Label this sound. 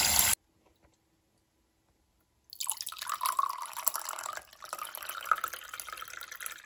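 pouring water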